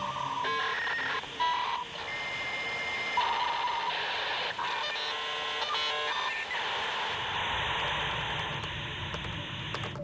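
Dial-up modem connecting over a phone line: a run of beeps and tones, a steady high answer tone about two seconds in, warbling handshake tones, then a steady rushing hiss from about seven and a half seconds.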